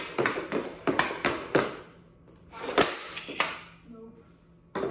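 Hockey stick blade tapping a puck back and forth on plastic dryland tiles, a quick series of sharp clacks about three or four a second. About two and a half seconds in comes a single sharp crack as the puck is shot, and the stickhandling taps start again near the end.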